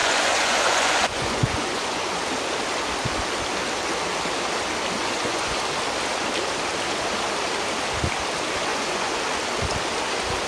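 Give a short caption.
Shallow rocky stream running.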